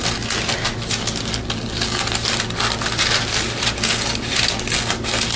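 A folded sheet of paper being cut out with scissors and handled, giving irregular crisp rustling and crinkling with short snips.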